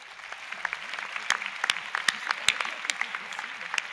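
Audience applauding: dense clapping that builds over the first second, then holds steady.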